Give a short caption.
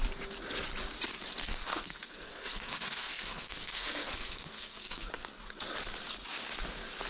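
Footsteps crunching through dry leaf litter and brushing through woodland undergrowth, over a steady high-pitched hiss.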